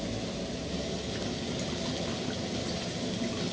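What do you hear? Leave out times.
Rice toasting in oil in a stainless steel pan, giving a steady sizzle, while liquid is poured from a bottle into a small copper cup.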